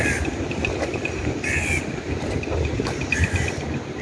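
A crow cawing twice, about a second and a half apart, followed by a run of short high pips, over a low steady outdoor rumble.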